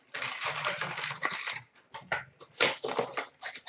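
Hockey card packs and cards being handled: a long rustle of paper and foil wrapper, then a quick run of short scrapes and taps as cards are slid and stacked.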